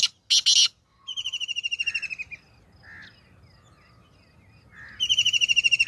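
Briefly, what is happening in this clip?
Black francolin (kala teetar) calling repeatedly.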